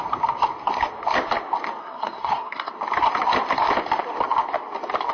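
Plastic sport-stacking cups clattering rapidly against each other and the table as they are stacked up and taken down at speed, a quick irregular run of light clicks and clacks.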